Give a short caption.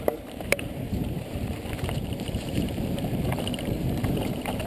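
Mountain bike being ridden on a dirt trail: wind rumbling on the microphone and tyres rolling, with scattered clicks and rattles from the bike.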